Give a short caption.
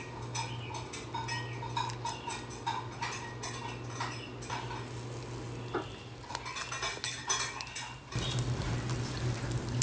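Silicone spatula stirring a thick, wet oat and whole-wheat flour batter in a glass bowl.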